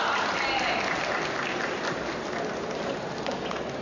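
Spectators applauding as a gymnast finishes a parallel bars routine, slowly fading, with a few shouting voices at the start.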